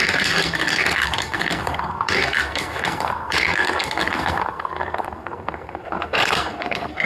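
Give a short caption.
Hard plastic balls rolling and clattering down a VTech plastic marble run's tracks.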